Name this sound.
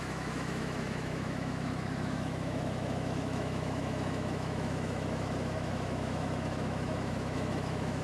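lawn tractor engine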